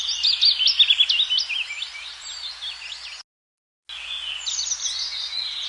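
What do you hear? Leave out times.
Many birds chirping and singing together in a dense, busy chorus.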